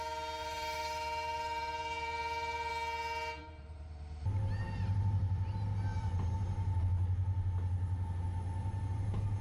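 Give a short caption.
Diesel locomotive engine running with a steady low hum.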